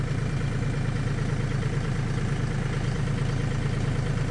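Kukje EF475 tractor's diesel engine running steadily, its revs back up now that the hydraulic lowering valve has been loosened and the pump is no longer loading it.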